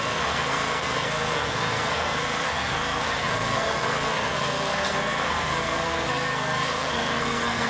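Small 100 V, 0.3 kW submersible pump's electric motor running dry out of water with its casing opened, a steady mechanical running noise with a whine and a fluttering low rumble. The owner suspects damaged bearings, as the shaft had become hard to turn.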